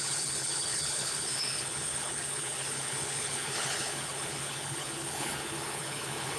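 Metal lathe turning a cast-iron brake disc while the cutting tool faces its surface: steady machining noise with a thin high whine over the motor's hum, and a short click about one and a half seconds in.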